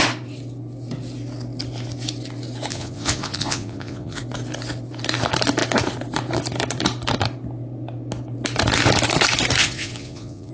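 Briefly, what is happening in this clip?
Small wrapper packets of Kinder Surprise toy parts being crinkled and torn open by hand. The crinkling comes in several bursts.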